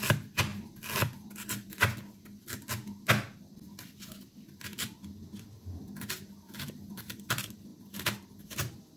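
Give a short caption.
Chinese cleaver slicing fresh ginger on a plastic cutting board.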